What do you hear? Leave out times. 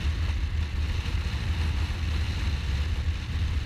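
A 2015 Ducati Multistrada's 1200 cc V-twin engine running steadily at highway cruising speed. It sits under a steady low rush of wind on the microphone.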